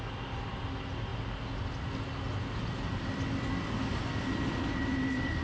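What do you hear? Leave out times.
A train approaching and running past.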